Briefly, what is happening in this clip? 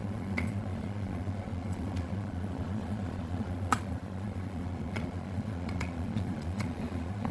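Pita dough being rolled out on a wooden board: scattered light clicks and knocks of the rolling pin and board over a steady low hum.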